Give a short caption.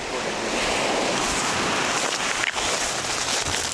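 Ocean surf breaking and washing up onto a sandy beach.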